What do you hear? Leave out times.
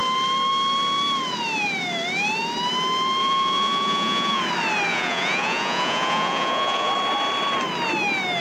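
Ambulance siren wailing.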